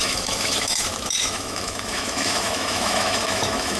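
Sauce poured into a pot of sautéed onions and capsicum and stirred with a wooden spatula: a few sharp knocks of utensils against the pot in the first second and a half, then a steady sizzle as the sauce cooks.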